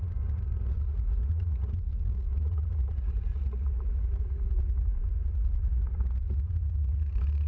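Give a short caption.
Quad bike engine running under way, over a heavy low rumble.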